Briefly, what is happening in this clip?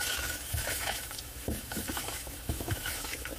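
Thick batter being stirred in a plastic bowl: faint, irregular soft taps and squelches.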